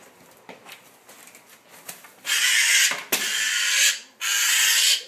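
Magpie held in a gloved hand giving three long, harsh rattling chatter calls one after another, starting about two and a half seconds in; a scared bird's alarm chatter. Faint handling clicks come before them.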